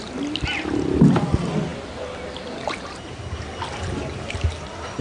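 A wooden boat paddled through floodwater: the paddle dipping and pulling, water swirling and trickling off the blade, with a sharp knock about a second in.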